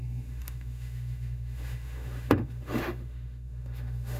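Steady low machine hum, with two brief rubbing sounds about two and a half and three seconds in as a worn metal engine part is turned in a cloth rag.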